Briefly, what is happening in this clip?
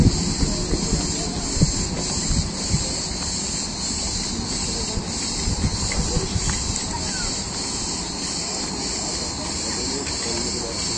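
Insects chirring in a steady, high, pulsing drone.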